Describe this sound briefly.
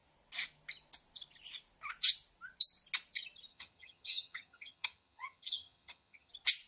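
Pet budgerigar chirping and chattering: a run of short, sharp, high chirps.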